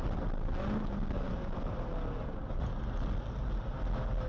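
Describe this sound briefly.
Race car's engine heard from inside the cabin at full throttle, its pitch climbing through the revs in repeated pulls and dropping back at each shift.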